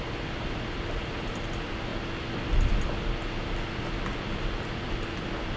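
Steady room tone: an even hiss with a faint steady hum, and one soft low thump about two and a half seconds in.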